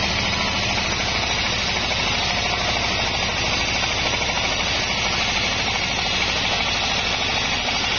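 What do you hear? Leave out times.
Vertical bandsaw mill sawing lengthwise through a log: a steady machine hum under an even, constant hiss of the blade cutting wood.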